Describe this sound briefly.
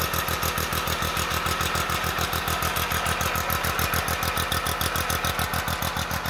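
Sachs KM914A single-rotor Wankel engine running steadily at idle.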